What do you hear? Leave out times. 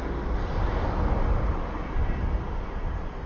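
A passenger bus driving past close by.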